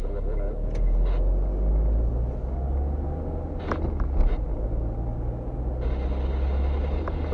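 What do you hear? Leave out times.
Car engine and road noise heard from inside the cabin while driving, a steady low rumble whose engine note rises and falls several times as the car speeds up and slows.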